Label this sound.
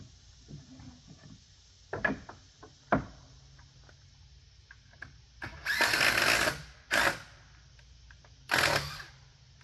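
cordless drill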